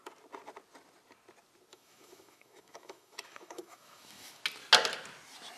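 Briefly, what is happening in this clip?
Plastic push-pin fasteners being popped out of a Honda Gold Wing's plastic body panel.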